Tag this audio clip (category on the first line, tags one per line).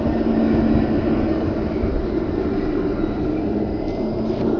Sound effects > Vehicles
tramway
transportation
vehicle